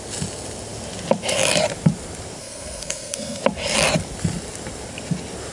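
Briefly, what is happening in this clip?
A folding knife cutting a cucumber into strips on a wooden cutting board: scattered light knocks of the blade and cucumber on the board.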